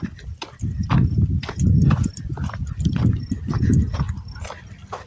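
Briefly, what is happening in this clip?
Footsteps on a dirt trail.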